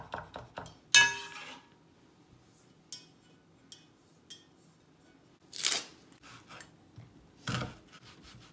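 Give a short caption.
Chef's knife chopping garlic, onion and raw chicken thighs on a wooden cutting board.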